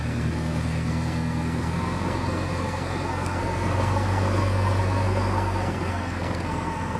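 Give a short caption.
JCB 3DX backhoe loader's diesel engine running steadily as the machine drives, its engine speed stepping up and down several times.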